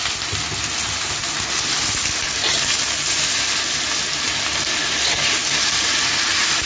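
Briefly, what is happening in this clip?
Chayote shoots sizzling as they are stir-fried in hot oil in a wok, with a few scattered clicks and scrapes of the spatula against the pan.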